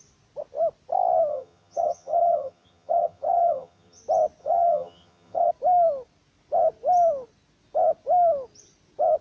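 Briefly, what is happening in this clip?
Spotted dove cooing.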